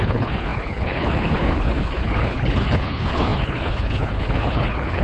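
Steady wind noise buffeting a helmet-mounted camera's microphone as an electric scooter rides along at speed.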